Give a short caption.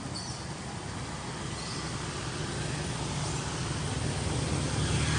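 Road traffic: motor vehicles passing, each swelling and fading away.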